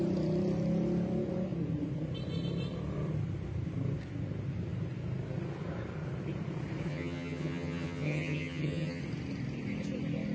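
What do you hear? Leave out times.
Motor vehicle engines running in passing street traffic.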